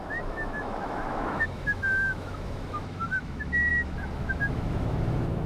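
A person whistling a slow, wandering tune in short notes, a couple held longer, over the low steady rumble of a car driving.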